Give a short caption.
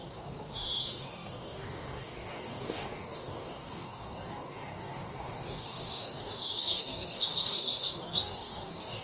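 Several wild birds singing and calling over a faint steady background hiss.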